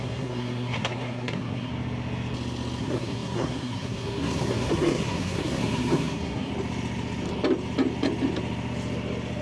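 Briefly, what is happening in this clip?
Portable bandsaw mill's engine running steadily, with scattered sharp clanks and knocks from the saw head.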